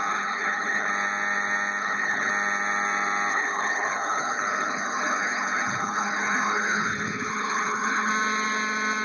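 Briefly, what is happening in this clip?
Thunder Tiger Raptor 50 nitro RC helicopter running at flying speed: its .50-size glow engine buzzes steadily with the rotor blades whirring. The pitch wavers up and down as it lifts off the pad and climbs away.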